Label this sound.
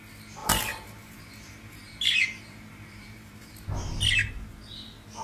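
budgerigar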